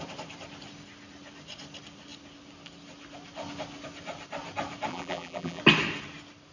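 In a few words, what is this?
pencil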